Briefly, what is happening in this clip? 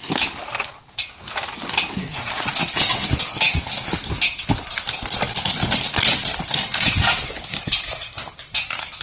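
Dry twigs and brush crunching and snapping in irregular crackles under footsteps and the tyres of a steel logging arch pulled by hand through forest slash.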